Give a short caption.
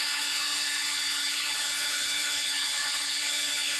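DeWalt oscillating multi-tool with a sheetrock blade buzzing as it cuts through a piece of AirStone faux stone.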